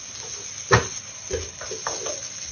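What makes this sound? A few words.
stir-frying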